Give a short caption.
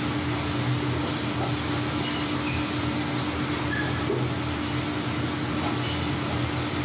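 Onions, peppers and meat sizzling on a hot flat-top griddle over a steady low machine hum.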